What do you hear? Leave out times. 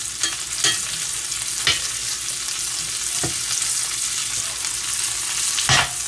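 A dry-aged ribeye sizzling in hot fat in a Lodge cast-iron skillet while a metal spoon bastes it, with sharp clicks and scrapes of the spoon against the pan.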